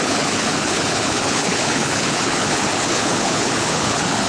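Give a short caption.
Mountain stream rushing over boulders in small cascades, a steady rush of white water.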